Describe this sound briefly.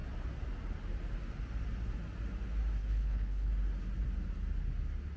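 Road traffic on a city street.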